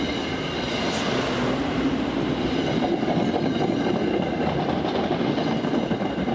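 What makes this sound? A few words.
train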